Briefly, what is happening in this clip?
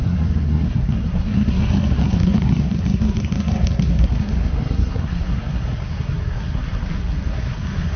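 Busy city street traffic: cars and vans running past close by.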